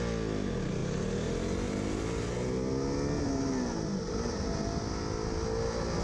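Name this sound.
motorcycle engine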